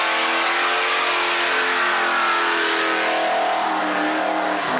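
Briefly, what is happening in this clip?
A Pontiac Firebird's engine is held at high revs in a burnout.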